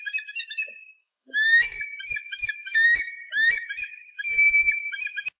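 A series of high, whistled bird calls, each beginning with a quick swoop and then holding a steady note, repeating roughly once a second. The calls break off abruptly shortly before the end.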